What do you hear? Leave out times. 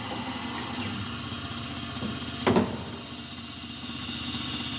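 Langmuir MR-1 gantry CNC mill starting its program.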